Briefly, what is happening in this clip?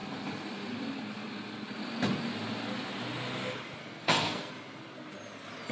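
Diesel garbage truck engine running as the truck pulls forward, with air brake hisses.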